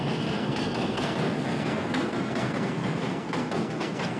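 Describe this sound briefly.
R62A subway train passing close by on an elevated track, its wheels clicking rapidly over the rail joints with a high wheel squeal.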